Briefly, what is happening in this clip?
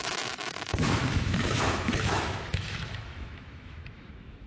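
Aerial firework shells bursting one after another at uneven intervals, a dozen or so sharp bangs, each trailing off in a long rumbling echo.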